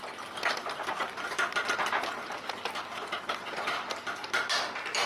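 Metal spoon hand-whipping Dalgona coffee (instant coffee, sugar and hot water, still dark and syrupy) in a ceramic bowl, clicking and scraping against the bowl in quick, irregular strokes.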